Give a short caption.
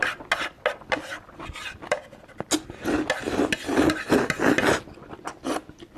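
Close-up eating sounds: noodles slurped straight off a plate, mixed with short clicks of chopsticks on plates.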